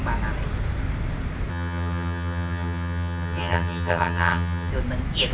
Legislative Yuan, Taiwan - Speech
Sitting in front of the Legislative Yuan and protesters Civic Forum, Sony PCM D50 + Soundman OKM II